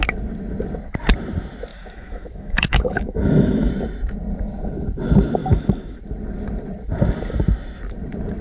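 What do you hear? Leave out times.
Underwater sound picked up by a camera in its housing: water gurgling and rushing, with scattered sharp clicks and knocks.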